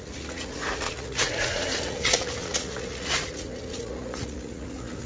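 A person walking over the forest floor: faint, irregular crunches and rustles of footsteps in leaf litter, with a few small snaps.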